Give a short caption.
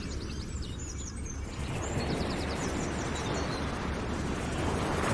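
Outdoor nature ambience.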